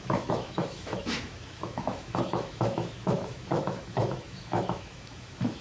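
Screwdriver driving a small screw into the plastic rear-handle and fuel-tank housing of a chainsaw, a short click with each twist at about two a second, stopping near the end.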